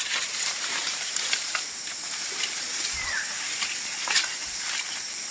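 Leaves and branches of a calamansi tree rustling as a hand reaches in among them, with a few scattered clicks and snaps and a dull thump about two and a half seconds in.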